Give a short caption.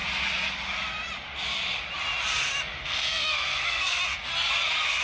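A large flock of corellas screeching and squawking without a break, many harsh calls overlapping.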